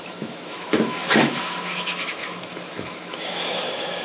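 Stiff steel sign-stake wire being wound by hand around a metal rod, rubbing and scraping on it, with two sharp clicks about a second in as the wire snaps against the rod.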